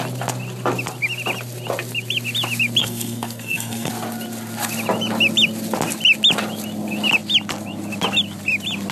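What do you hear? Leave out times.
A brood of turkey poults peeping: many short, high chirps, several birds at once. Sharp taps are mixed in as the poults peck at the camera lens.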